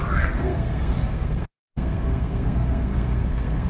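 Steady low room rumble from the microphone in a pause in a woman's talk, with the end of her word at the start. Just under two seconds in, the sound cuts out completely for about a quarter of a second, then comes back.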